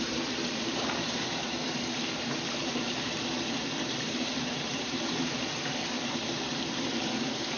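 Water running from a tap into a bubble-filled bathtub, a steady rush that cuts off suddenly near the end.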